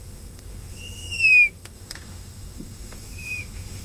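Marker squeaking on a glass lightboard as the sides of a square are drawn: one long high squeak about a second in, a shorter, fainter one near the end, and a few light taps of the marker between. A steady low hum runs underneath.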